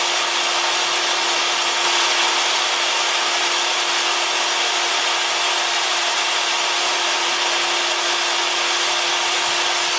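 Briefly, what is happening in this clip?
Portable bench table saw running steadily, a continuous motor-and-blade whine.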